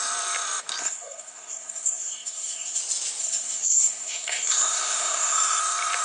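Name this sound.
zoom motor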